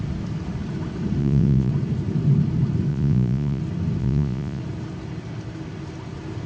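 Steady rain with a low, rolling rumble of thunder that swells about a second in and eases toward the end.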